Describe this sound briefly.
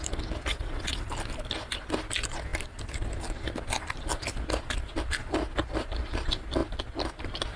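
Close-up mouth sounds of eating by hand: wet chewing with many sharp crunchy clicks from raw vegetables and crispy fried salted fish.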